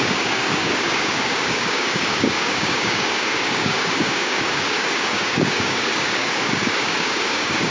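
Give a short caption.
Creek water rushing steadily over rocky rapids and a small fall.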